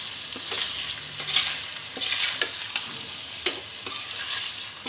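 A steel spatula is stirring thick paneer masala gravy in a stainless-steel kadai, scraping the pan with each stroke about twice a second. A low sizzle runs underneath as the gravy cooks.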